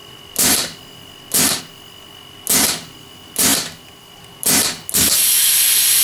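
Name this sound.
airgun valve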